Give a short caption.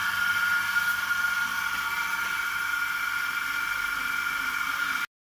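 Single-bucket milking machine's vacuum pump set running steadily: a steady whine over a low pulsing hum.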